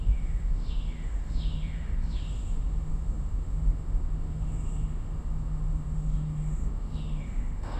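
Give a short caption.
Forest ambience.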